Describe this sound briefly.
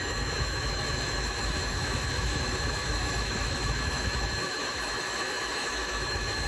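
KitchenAid Artisan stand mixer running steadily with a high motor whine, its beater working through egg-yolk and oil batter in the stainless steel bowl.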